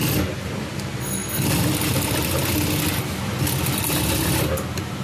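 Industrial lockstitch sewing machine running in several short spurts, stitching pink binding tape onto blue fabric through a double-fold binder folder.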